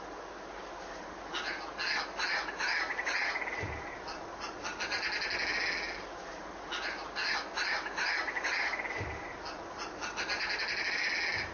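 Red grouse calling twice: each call is a series of hard, spaced notes that runs into a long rattling trill.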